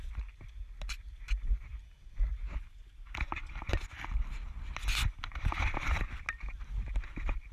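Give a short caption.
Snowboard scraping and crunching over snow in two long spells, with sharp clicks, over a low rumble.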